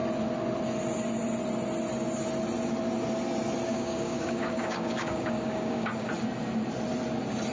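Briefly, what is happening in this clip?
JCB backhoe loader's diesel engine running steadily from inside the cab, with occasional knocks and clatter as the backhoe digs into stony soil.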